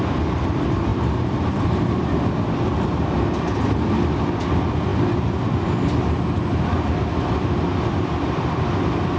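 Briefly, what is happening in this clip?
Light-rail tram running along its track, heard from inside the driver's cab: a steady rumble of wheels on rail.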